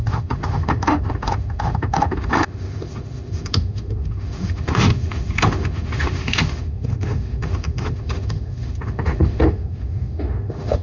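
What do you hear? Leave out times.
A screwdriver loosening hose clamps and a plastic air intake duct being worked loose by hand on a Chevy Silverado's 5.3 V8. Scattered clicks, rubbing and knocks.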